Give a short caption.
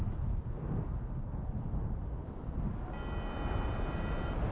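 Airflow rushing over the camera microphone of a paraglider in flight, with a couple of gusts.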